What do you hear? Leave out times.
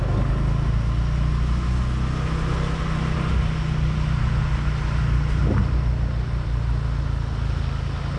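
Motorbike engine running on the move, with wind rumbling over the microphone.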